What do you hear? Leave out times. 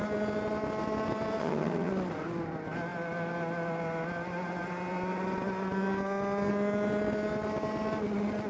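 Two-stroke kart engine heard onboard at full throttle.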